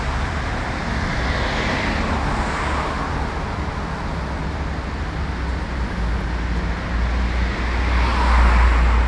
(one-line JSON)
{"title": "Ascolto il tuo cuore, città. I listen to your heart, city. Chapter CXIII - Valentino Park in summer at sunset soundwalk and soundscape in the time of COVID19: soundwalk & soundscape", "date": "2020-06-30 21:15:00", "description": "\"Valentino Park in summer at sunset soundwalk and soundscape in the time of COVID19\": soundwalk & soundscape\nChapter CXIII of Ascolto il tuo cuore, città. I listen to your heart, city\nTuesday, June 30th 2020. San Salvario district Turin, to Valentino park and back, one hundred-twelve days after (but day fifty-eight of Phase II and day forty-five of Phase IIB and day thirty-nine of Phase IIC and day 16th of Phase III) of emergency disposition due to the epidemic of COVID19.\nStart at 9:16 p.m. end at 10:03 p.m. duration of recording 46’50”; sunset was at 9:20 p.m.\nThe entire path is associated with a synchronized GPS track recorded in the (kmz, kml, gpx) files downloadable here:", "latitude": "45.06", "longitude": "7.69", "altitude": "221", "timezone": "Europe/Rome"}